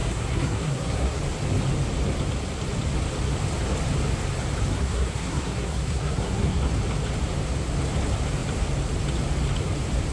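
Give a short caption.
Heavy rain pouring steadily, heard through a mobile phone's microphone, with a continuous low rumble underneath.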